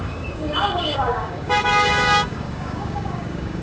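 A vehicle horn sounds once, a steady tone lasting under a second about two seconds in, over low background noise and faint voices.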